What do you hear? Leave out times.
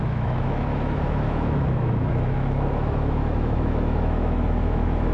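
Polaris Sportsman 570 ATV's single-cylinder four-stroke engine running steadily while the quad is driven over snow.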